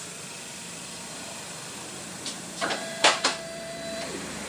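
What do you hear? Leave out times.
Metal clanks and clinks as a car's rear coil spring is worked free and handled.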